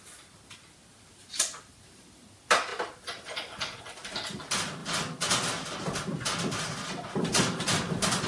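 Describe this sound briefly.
Hand-cranked die-cutting machine: a few clicks and knocks as the die and paper are set in.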